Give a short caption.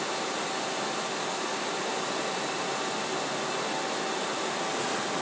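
Steady industrial drone of a row of running factory machines: an even, dense noise with faint steady hum tones in it and no distinct knocks or strokes.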